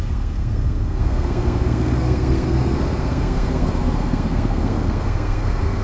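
Kawasaki Ninja 636 inline-four sport bike engine running as the bike rides off and along, under a steady low rumble of wind and road noise on a helmet-mounted microphone.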